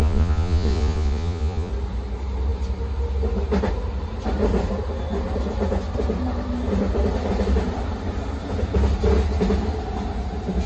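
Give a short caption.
Vancouver SkyTrain Expo Line train running along the track, a steady low rumble with small swells in level throughout.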